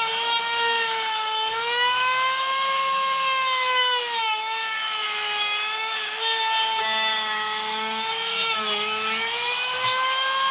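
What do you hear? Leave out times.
Electric trim router running at speed, cutting a full-depth rabbet around the inside edge of a wooden cabinet-door frame: a steady high motor whine whose pitch dips briefly a couple of times as the bit works through the wood.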